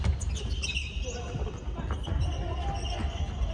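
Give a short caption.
A basketball bounces on a hardwood gym floor in a run of sharp thuds during a game, with players' indistinct shouts and calls. The sound echoes in a large hall.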